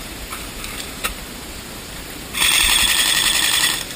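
Airsoft electric gun (AEG) firing a rapid full-auto burst of about a second and a half, starting a little over two seconds in.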